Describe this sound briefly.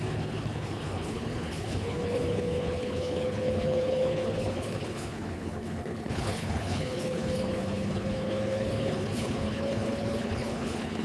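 Scania K230UB city bus heard from inside the cabin, its engine and driveline pulling away and getting louder. A whine climbs in pitch several times as the bus gathers speed.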